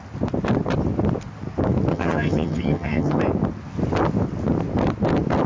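Wind buffeting the microphone in gusts, with brief indistinct voices.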